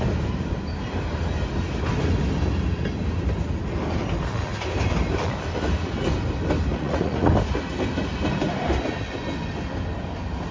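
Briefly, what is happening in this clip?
Freight cars of a long CSX manifest train rolling past close by: a steady rumble of steel wheels on rail with clickety-clack over the rail joints.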